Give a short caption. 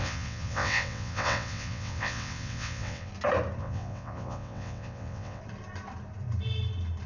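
Metal spatula knocking and scraping in a frying pan of rice a few times.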